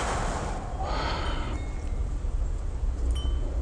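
A short rush of noise at the start, then faint, scattered high ringing tones like chimes over a steady low hum.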